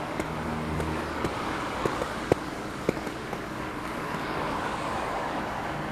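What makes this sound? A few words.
road traffic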